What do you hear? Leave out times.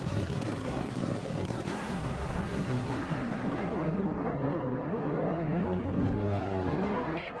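Two supercharged nitromethane Funny Car V8 engines crackling at idle as they stage.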